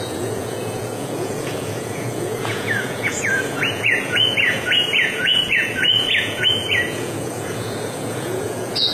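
King bird-of-paradise calling: a run of about a dozen quick downward-sliding whistles over about four seconds, with a single short, higher falling note at the start and again near the end. Steady forest background noise runs beneath.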